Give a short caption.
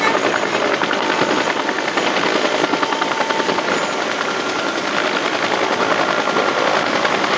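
Military helicopter with a two-blade main rotor hovering low over water, the rotor beating steadily over the engine.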